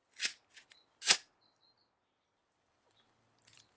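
Handheld lighter struck twice to light a cigarette: two sharp, scratchy flicks about a second apart, the second louder, with a couple of small clicks between them and a faint crackle near the end.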